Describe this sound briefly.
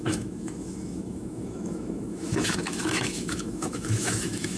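Paper and plastic handled by hand on a desk: a folded card and a plastic photocard sleeve rustling, with a few soft taps and clicks.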